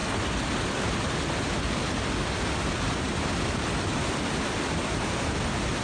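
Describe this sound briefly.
Steady, loud rush of the Iguazu Falls cascades and the white water below them, an even noise with no breaks.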